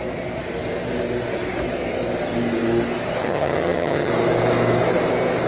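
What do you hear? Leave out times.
Bissell PowerClean Slim Pet corded stick vacuum running over carpet: a steady motor hum with a high whine.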